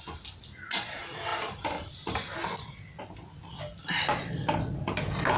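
A spatula stirring thick tamarind chutney in a non-stick pan: faint, irregular ticks and short scrapes as it drags through the sauce and touches the pan.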